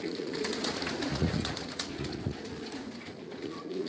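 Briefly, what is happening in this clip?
Many domestic pigeons cooing together in an unbroken, overlapping murmur.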